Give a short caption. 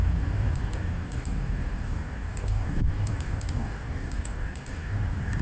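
Computer keyboard typing: several short runs of key clicks.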